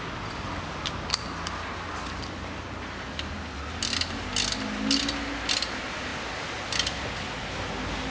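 Ratchet wrench clicking in short bursts as a manual gearbox drain plug is screwed back in and tightened: a few clicks about a second in, a quick run of about five clicks midway, then single clicks later.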